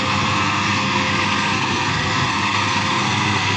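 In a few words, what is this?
combine harvester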